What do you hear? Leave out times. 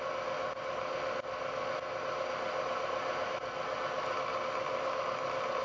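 Vertical milling machine switching on and running steadily with a reamer in the spindle, opening up a bolt hole in a five-layer MLS steel head gasket held in an aluminium fixture.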